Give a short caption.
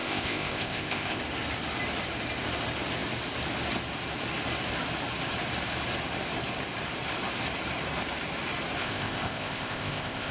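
Ballast hopper wagons and a diesel locomotive working slowly on the track: a steady, continuous rail rumble and rattle.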